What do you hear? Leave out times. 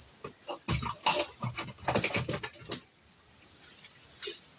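Steady high-pitched insect chorus, typical of crickets.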